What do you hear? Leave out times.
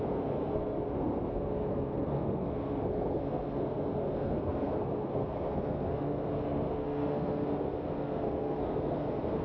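Brushless electric motor and propeller of a Bixler 3 RC plane running at a steady pitch in flight, heard from the onboard camera with wind rushing over the microphone.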